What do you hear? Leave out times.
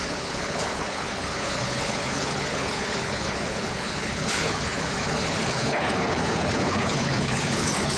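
Heavy construction machinery running steadily at an excavation site.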